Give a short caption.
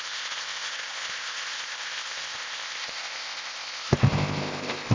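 Consumer fireworks.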